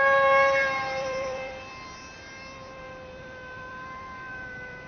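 Brushless electric motor (2208 2600kv) of a Zeta Z84 flying wing spinning a 6x3 composite propeller in flight: a steady high whine, loudest in the first second or two, then fainter and even.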